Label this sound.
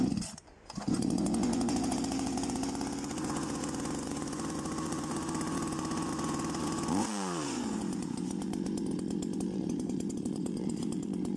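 chainsaw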